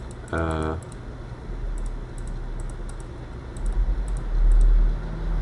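Light, scattered clicking of a computer keyboard and mouse, with a short hum of voice about half a second in. A low rumble swells near the end.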